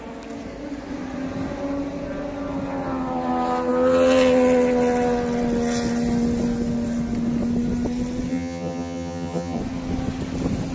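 Racing motorcycle engine running at speed on the circuit. The note swells to its loudest about four seconds in and then fades as the bike passes.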